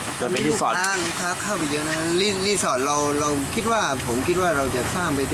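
Men talking in Thai in conversation, over a steady background hiss.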